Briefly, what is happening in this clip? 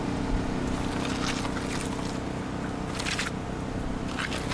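Hand trowel scraping and spreading wet sand-clay plaster over a compressed earth brick wall in irregular strokes, over a steady hum.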